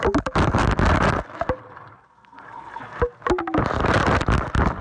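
Shower spray from a handheld shower head hitting a phone and its surroundings, heard through the wet phone's own microphone: two spells of rushing water with sharp ticks of drops striking close by, with a quiet gap between them as the spray sweeps past.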